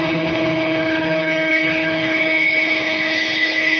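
Distorted electric guitar and amplifier left ringing as a steady, loud drone of held tones and feedback, with no drums playing.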